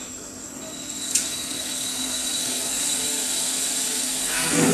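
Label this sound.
robot motor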